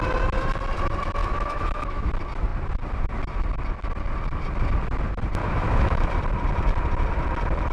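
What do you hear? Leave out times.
Heavy wind rumble on the microphone from riding at speed, with the steady whine of an e-bike's stock Tuttio motor driven by a Far Driver controller.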